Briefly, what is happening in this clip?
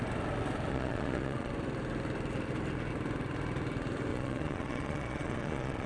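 Go-kart's small engine running steadily and loudly as the kart drives around the track.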